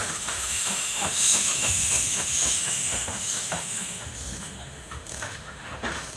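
Small narrow-gauge steam locomotive running slowly past close by, steam hissing loudly over irregular clanks and knocks from its wheels and motion. The hiss is loudest about one and a half seconds in and fades as the engine draws away.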